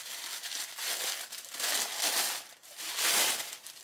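Tissue paper crinkling and rustling as it is pulled and torn open from around a wrapped book, in uneven bursts, loudest about three seconds in.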